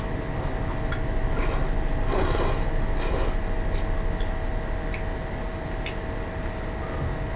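Buckwheat kalguksu noodles slurped from a bowl in a few short bursts, the longest near the end, with light clicks of chopsticks against a metal bowl over a steady low hum.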